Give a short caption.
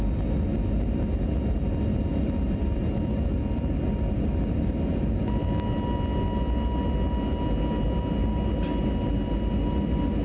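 Airbus A320 cabin noise in the climb, heard from a seat beside the wing: the jet engines run with a steady rushing noise and a steady whine on top.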